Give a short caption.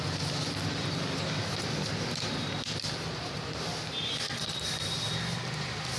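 A sheet of A4 paper being folded and creased by hand into a paper boat: rustling and crackling of the paper.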